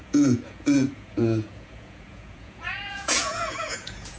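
A man chanting 'go' over and over, about two a second, for the first second and a half. About three seconds in, a cat meows with a short, high, arching call.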